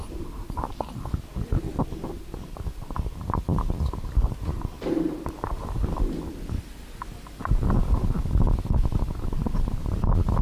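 Handling noise from a handheld microphone: irregular low thumps and rubbing as it is gripped and passed between hands, louder over the last few seconds.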